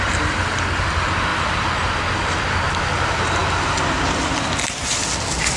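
A car running steadily, with one sharp click about four and a half seconds in.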